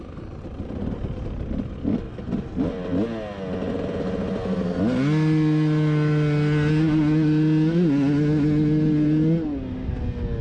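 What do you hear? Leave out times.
Motocross bike engine revving hard as it is ridden round the track, pitch climbing and falling with each throttle change and gear shift.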